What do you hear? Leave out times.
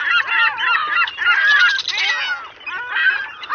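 A flock of birds calling together: many short calls that rise and fall in pitch, overlapping without a break.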